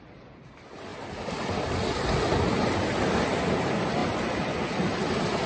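Small waves washing in over rocks and a sandy beach, a steady rush of surf that swells up about half a second in.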